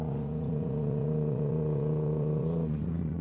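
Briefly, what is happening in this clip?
Yamaha R7's parallel-twin engine through a Toce full-system exhaust, heard on the move. It holds steady engine speeds, with several falling glides as the revs drop off.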